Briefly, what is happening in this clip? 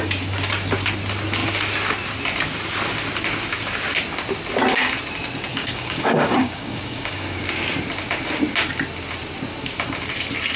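Cooked chicken being pulled apart by hand into a ceramic bowl: soft handling noises with scattered sharp clicks and taps.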